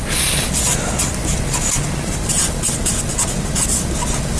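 Felt-tip marker writing on paper: a faint run of short scratching strokes.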